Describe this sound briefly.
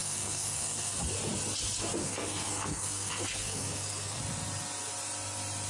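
Compressed-air blow gun hissing steadily as it blows dust out of a bare car floor pan.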